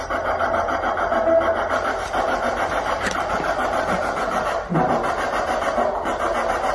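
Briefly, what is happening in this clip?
Ghost-hunting spirit box sweeping through radio stations, played through a small Honeytone mini amplifier: a constant, rapidly stuttering rush of radio static with brief broken scraps of voices.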